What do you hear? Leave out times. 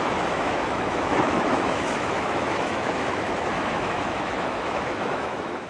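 Steady rushing of wind and choppy sea water.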